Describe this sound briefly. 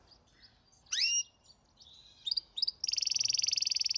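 Canary singing: a few short rising chirps.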